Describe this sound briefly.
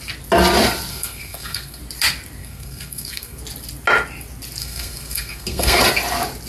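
A wooden spoon scraping and knocking against an aluminium pan and a glass dish as thick, sticky papaya sweet is scooped out and pressed into the dish: scattered clatters and taps.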